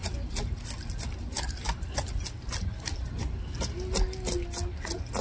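A knife scraping the scales off a whole croaker fish: a quick, irregular run of sharp scraping clicks. A short steady tone sounds for about a second about four seconds in.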